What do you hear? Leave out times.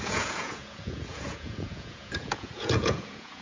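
Metal planer parts, a roller shaft and its cast bearing housings, knocking and clinking against each other and a steel workbench as they are fitted together by hand. Irregular sharp knocks.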